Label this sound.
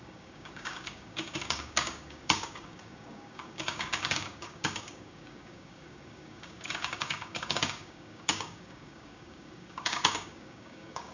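keyboard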